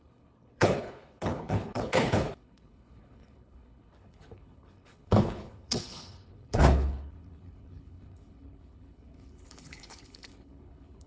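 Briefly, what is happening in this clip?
Heavy thuds of a lump of clay pressed and slapped down on a wooden tabletop while it is wedged.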